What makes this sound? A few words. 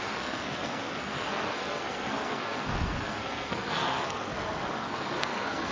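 stream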